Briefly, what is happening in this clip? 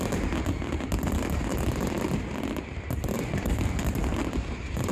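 Aerial firework display: a dense, continuous barrage of shell bursts and crackle, loud throughout.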